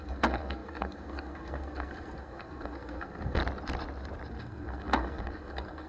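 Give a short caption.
Trek Dual Sport 4 hybrid bicycle being ridden along a road: a steady low rumble, with scattered knocks and rattles from the bike going over bumps.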